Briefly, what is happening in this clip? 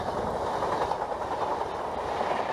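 A passenger train hauled by a WAP7 electric locomotive passing at speed.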